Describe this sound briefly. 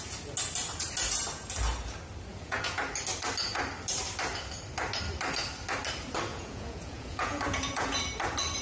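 Metal spatulas and utensils clattering and rapping on a teppanyaki griddle.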